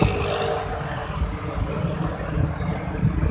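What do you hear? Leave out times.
Road traffic going by.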